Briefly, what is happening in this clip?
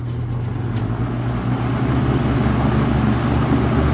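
Toastmaster 20-inch box fan running on high speed: a steady motor hum with the plastic grills rattling and buzzing, a noise that comes from the grills, not the motor.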